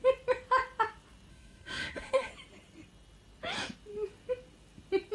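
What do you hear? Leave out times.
A person's quiet, stifled laughter.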